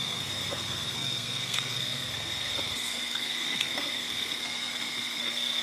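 Insects trilling steadily in the evening, one unbroken high-pitched tone that stops just before the end, over a few faint crackles of a wood campfire. A low hum underneath fades out about halfway through.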